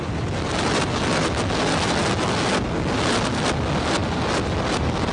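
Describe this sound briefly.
Steady rumbling noise of a demolished structure coming down amid dust.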